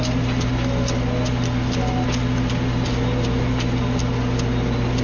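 Kitchen knife chopping spring onions on a wooden cutting board: evenly paced taps of the blade hitting the board, about three a second. A steady low hum runs underneath.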